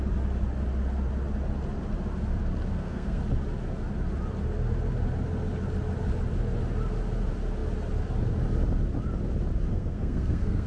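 Canal taxi boat's engine running steadily under way, with water rushing along the hull and wind buffeting the microphone.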